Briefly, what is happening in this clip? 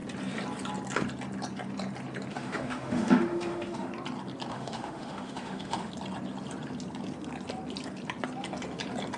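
A Doberman chewing a whole raw chicken: wet, smacking chewing with small crackles of meat and bone.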